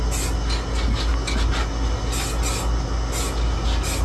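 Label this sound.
spray can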